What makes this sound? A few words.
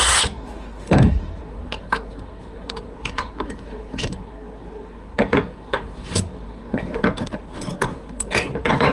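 power drill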